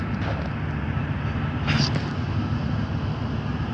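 A truck engine running with a steady low rumble, and a brief high-pitched sound about two seconds in.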